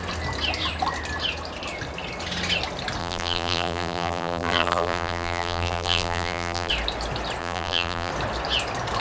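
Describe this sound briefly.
A thin stream of water trickling and dripping from a rock ledge into a shallow garden pool, with sparrows giving frequent short chirps.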